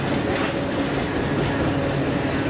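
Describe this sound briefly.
BNSF double-stack container train's well cars rolling steadily past on a curve, steel wheels running on the rail. Faint thin squealing tones come in now and then.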